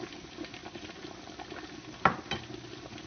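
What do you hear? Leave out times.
Thick creamy sauce simmering and bubbling in a skillet.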